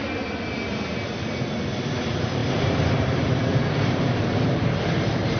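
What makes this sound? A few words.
airplane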